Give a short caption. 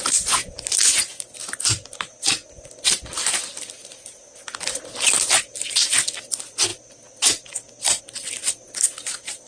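Hands squeezing and stretching glossy slime.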